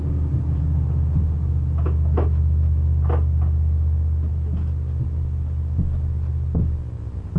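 Metal wrenches clinking a few times, sharp and short, as a wrench of the right size is sought for the chainsaw's bar nuts. Under them runs a steady low hum that stops about six and a half seconds in.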